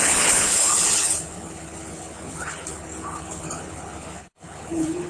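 Pressure cooker on a gas stove releasing steam through its weight valve: a loud hiss lasting over a second, showing the cooker has reached pressure.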